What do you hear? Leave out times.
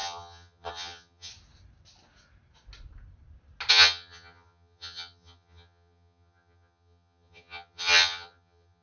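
Scattered clinks and knocks of metal parts and tools as a transmission is lined up against the bell housing and bolts are started.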